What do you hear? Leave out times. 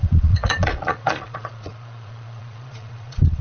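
Small metal parts and tools being handled at a wooden workbench.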